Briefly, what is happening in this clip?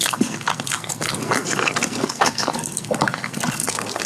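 Close-miked chewing and slurping of sauce-coated fettuccine, with many quick wet mouth clicks and smacks.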